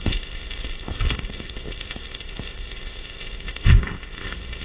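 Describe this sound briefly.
Underwater sound picked up through a camera housing: a muffled water hiss with scattered sharp clicks and knocks.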